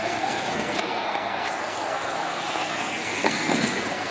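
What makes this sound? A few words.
vehicle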